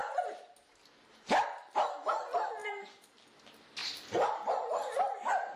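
A dog barking and yipping in short clustered runs, with a sharp first bark about one and a half seconds in and another run of barks starting about four seconds in.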